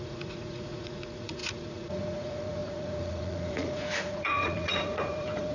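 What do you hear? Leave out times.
A lead hammer taps an electric motor's end bell down onto the rotor shaft so its new ball bearing seats. It starts with a few light taps.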